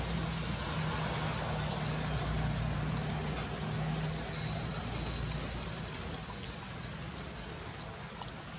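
A motor engine running with a steady low hum that fades away during the second half.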